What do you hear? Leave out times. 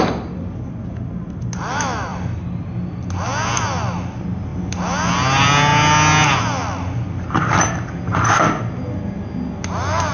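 RS550 DC motor with a drill chuck and bit run in four short bursts, each a whine that rises in pitch as it spins up and falls as it coasts down.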